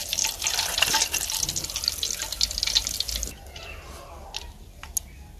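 Hot frying oil crackling and sizzling as fried chicken drumsticks are lifted out on a wire skimmer, oil dripping back into the pan. The sizzle drops away about three and a half seconds in, leaving a few faint pops.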